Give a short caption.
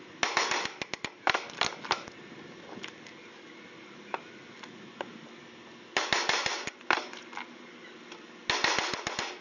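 Pine 2x4 stud block cracking and splitting as a flat-bladed tool is forced into it by hand.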